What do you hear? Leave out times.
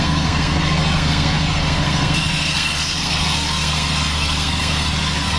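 A Taiwan-made 36-inch vertical band sawmill runs steadily with a low motor hum while its blade saws lengthwise through a village-grown teak log. The hiss of the cut brightens and fades a few times as the log is fed through.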